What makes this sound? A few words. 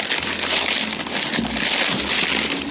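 bag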